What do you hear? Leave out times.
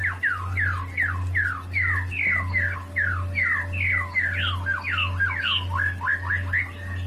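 A songbird singing long, rapid trills of repeated notes, with slower separate down-slurred notes in the later phrases. A steady low hum runs underneath.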